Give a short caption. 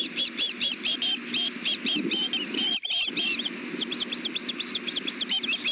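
Juvenile ospreys food-begging: a rapid, nearly unbroken series of high, thin chirping whistles. Beneath them runs a steady low rumble, and the sound cuts out briefly a few times.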